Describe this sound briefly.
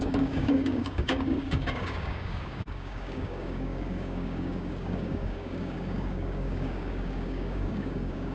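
Outboard motor running with the boat under way, under heavy wind noise on the microphone and water rushing past the hull.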